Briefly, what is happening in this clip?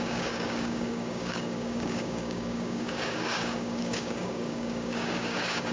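Fork prongs stabbed into the side of a sourdough English muffin and levered to split it open, giving a handful of brief, soft scratchy tearing sounds as the crumb pulls apart, over a faint steady hum.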